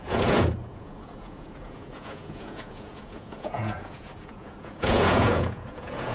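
Two brief rasping handling noises from someone working by hand in a boat's engine room: a short one just under half a second in and a longer, louder one about four and a half seconds in. In between are faint, quiet rustles.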